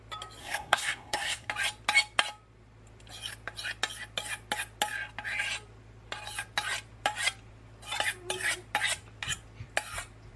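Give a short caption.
A metal spoon scraping and knocking inside a stainless steel saucepan in quick, repeated strokes, scraping out a thick sauce, with a faint metallic ring.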